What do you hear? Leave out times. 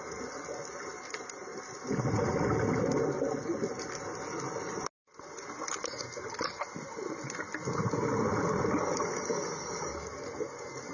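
Scuba diver breathing through a regulator underwater: rushing bursts of exhaled bubbles over a steady watery hiss, with scattered small clicks.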